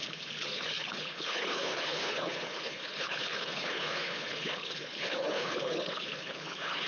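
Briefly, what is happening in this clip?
African elephants drinking at a waterhole: irregular splashes and trickles of water from their trunks, over a steady hiss.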